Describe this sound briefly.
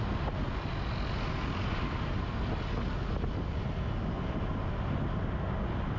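Steady rush of wind buffeting the microphone mixed with engine and road noise while riding through city traffic.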